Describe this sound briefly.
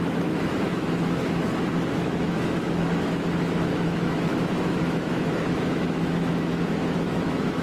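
Single-engine light aircraft's piston engine and propeller running steadily in flight, heard from inside the cabin as a loud, even drone with a constant engine hum.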